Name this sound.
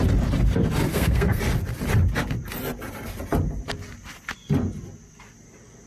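rubbing wood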